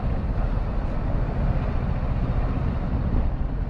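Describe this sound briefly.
Kawasaki Versys 650 parallel-twin engine running steadily while the motorcycle rides through traffic, with heavy wind rumble on the camera microphone.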